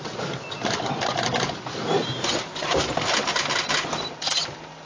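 Camera shutters firing in rapid bursts: several clusters of sharp clicks with short pauses between them.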